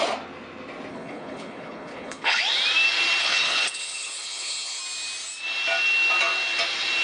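A handheld grinder on 16-gauge sheet metal: about two and a half seconds in its motor spins up to a steady high whine, and the grinding noise comes in two louder spells, the second starting a little past the middle.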